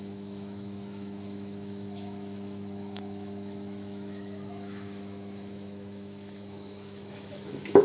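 Steady electrical mains hum, a low drone with several even overtones. A single short, loud sound cuts in near the end.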